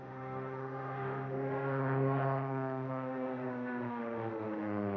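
Single-engine propeller plane flying low overhead, its engine drone slowly dropping in pitch as it passes.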